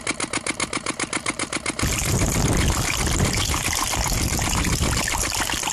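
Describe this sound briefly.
Miniature model engine's small motor running steadily with a fast, even chugging pulse, driving a rubber-band belt to a toy water pump. Stretches of louder low rumble come and go over it.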